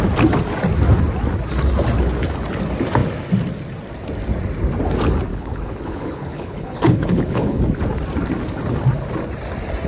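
Wind buffeting the microphone on a small fishing boat at sea, with a few sharp knocks scattered through.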